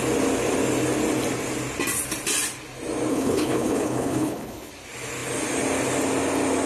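Cooking oil poured into a kadhai, with a few sharp knocks and clinks of metal about one and a half seconds in, over a steady background hiss.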